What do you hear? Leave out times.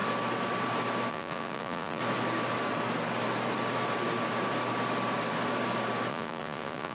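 Steady hum and hiss of room noise, with a faint constant high tone running under it.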